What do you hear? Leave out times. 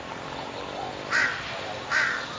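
Crows calling.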